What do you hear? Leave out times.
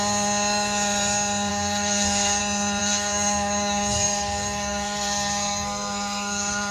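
Eirobotix D130 X4 quadcopter's electric motors and propellers whining steadily in flight, several tones held at a constant pitch, with occasional low wind buffeting on the microphone.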